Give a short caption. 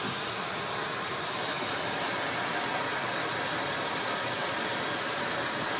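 Car engine running, heard close up under the hood.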